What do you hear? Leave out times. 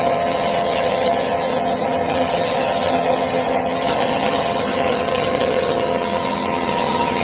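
Steady hum of a running machine motor.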